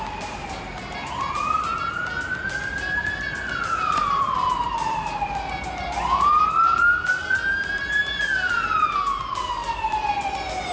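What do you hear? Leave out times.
Emergency vehicle siren in a slow wail.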